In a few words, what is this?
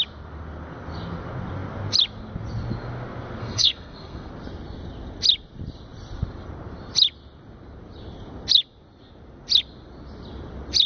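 house sparrow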